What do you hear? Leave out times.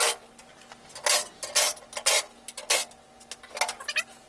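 Bolts being run out of a Swisher 44-inch rough cut mower's steel deck plates with a cordless impact driver: short bursts from the driver amid an irregular string of sharp metallic clicks and clinks as bolts and plates are handled, over a faint steady hum.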